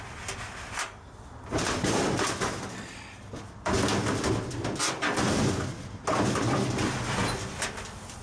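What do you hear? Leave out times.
Frigidaire dryer's sheet-metal drum being lifted and slid out of the cabinet: repeated bursts of metal scraping and knocking as it shifts and rubs against the cabinet.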